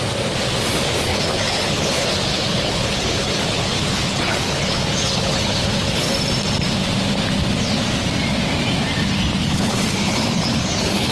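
Outdoor ambience: a steady rush of noise with short, high bird chirps scattered through it, and one sharp click about six seconds in.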